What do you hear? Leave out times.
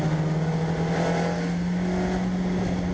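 BMW Compact race car's engine under racing load, heard from inside the stripped cabin.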